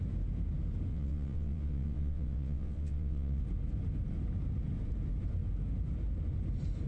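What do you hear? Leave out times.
Steady low rumble inside the cabin of an Airbus A320 on approach with flaps extended: engine and airflow noise, with a faint steady hum above it.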